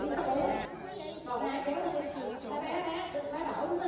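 Several people talking over one another in a large, echoing hall, with a laugh about a second in.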